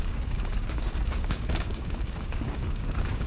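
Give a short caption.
Wind buffeting the microphone of a camera riding on a mountain bike at speed downhill, a constant deep rumble, with the rattle and knocks of the bike and its tyres going over dirt, rocks and roots.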